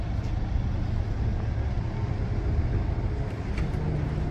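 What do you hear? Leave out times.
Street traffic: vehicle engines running.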